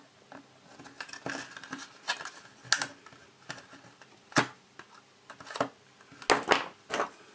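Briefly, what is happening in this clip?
A small screwdriver prying and scraping at the glued plastic hull of a model kit: irregular clicks, scrapes and small plastic snaps as the stuck parts resist.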